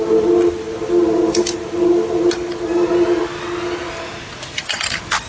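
Small clicks and scrapes of a screwdriver and fingers prying the wire spade connectors off a refrigerator's PTC starter relay, with a cluster of sharper clicks near the end. A faint steady hum runs underneath and fades out about three and a half seconds in.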